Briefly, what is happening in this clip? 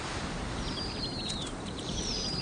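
A series of high, thin, downward-sliding bird chirps, several overlapping, over a steady low rush of wind.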